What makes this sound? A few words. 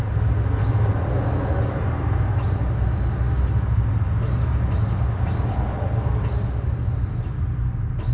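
fuel pump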